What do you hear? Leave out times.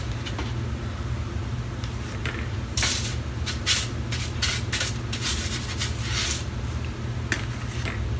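Intermittent rustling and light clicks of things being handled on a kitchen counter, coming in short irregular bursts, over a steady low hum.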